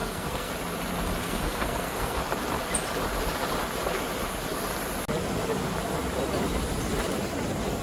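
Safari vehicle driving along a rough forest track: a steady rumble with rattling from the vehicle and road noise.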